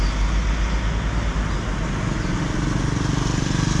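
Road vehicle under way: a steady low rumble of engine and road noise, with the engine hum growing stronger about halfway through.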